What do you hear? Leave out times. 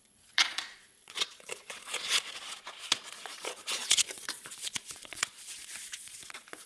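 Cardboard packaging and paper being handled and pulled open: irregular crinkling, rustling and tearing of thin card, with short sharp clicks.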